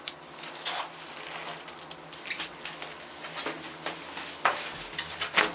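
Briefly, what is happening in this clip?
Wet denim jacket squeezed and moved about in a plastic basin of bleach solution, with water sloshing and splashing. Later the dried jacket is handled on a table: cloth rustling with many small clicks and knocks.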